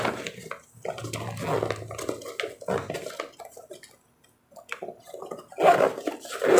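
Rustling and light knocks of a small fabric cooler bag, packed with ice packs, being handled and closed, with two short louder sounds near the end.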